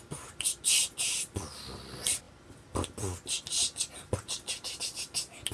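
A child beatboxing softly: short hissing and clicking mouth sounds in an uneven rhythm, with a few low thumps among them.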